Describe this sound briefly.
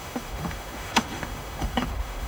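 Hammer striking a cat's paw nail puller to dig under and pry out a nail in a window's nailing flange: short, sharp metal taps at uneven intervals, about a dozen.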